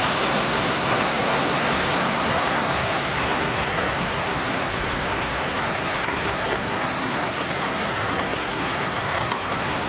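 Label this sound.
rain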